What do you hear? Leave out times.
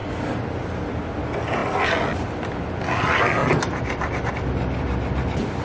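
Layout tools handled on an English walnut slab while the ends are marked out for squaring.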